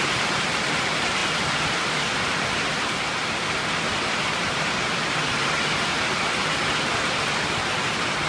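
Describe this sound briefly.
Steady rain falling during a thunderstorm, an even hiss.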